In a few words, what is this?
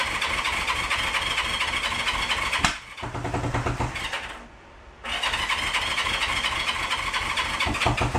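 motorcycle engine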